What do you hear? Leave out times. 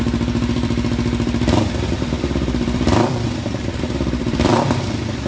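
Kawasaki Ninja 300 parallel-twin engine, fitted with an eBay slip-on exhaust with Yoshimura branding.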